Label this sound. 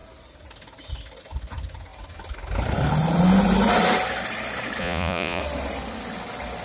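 truck engine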